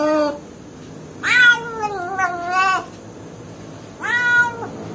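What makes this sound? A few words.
cat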